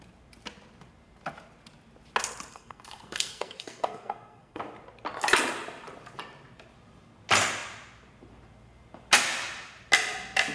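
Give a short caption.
Rube Goldberg machine running: balls rolling and dropping along wall-mounted tracks and ramps, setting off a long series of sharp clacks, taps and knocks, some with a short ring.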